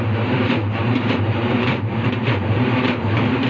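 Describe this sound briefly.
Urumulu folk drums played by a troupe.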